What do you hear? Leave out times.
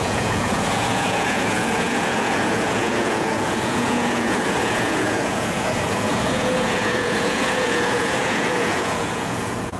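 Electric commuter trains running past at speed: wheels rumbling on the rails with a steady whine from the traction motors. The first is a Tobu 30000 series.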